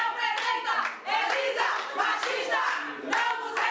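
A group of women chanting in unison, with hands clapping along.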